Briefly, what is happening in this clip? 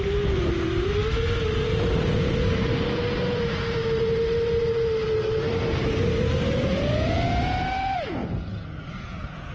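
FPV quadcopter motors whining under throttle.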